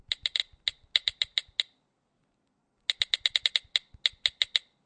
typing-phone
I recorded different variants of typing with my phone - it's good for titles, revealed as if they're being typed.
Recorded with Zoom H4n.
dial, phone, typing, buttons, smartphone